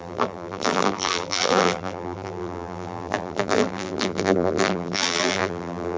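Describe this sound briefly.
Cordless drill/driver backing screws out of an aluminum trailer drip cap in short, repeated bursts. A steady low hum runs underneath.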